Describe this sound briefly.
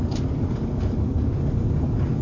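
Car driving on a snow-covered road, heard from inside the cabin: a steady low rumble of engine and tyres.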